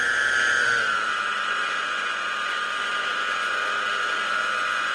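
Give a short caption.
Electric motor and propeller of a model airplane whining steadily in flight.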